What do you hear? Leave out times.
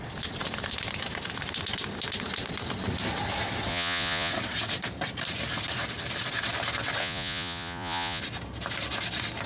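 Fatwood ring being hand-sanded, rubbed back and forth in a folded sheet of sandpaper between the fingers.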